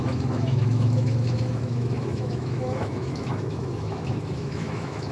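Water running and trickling into a concrete fish tank, over a steady low hum.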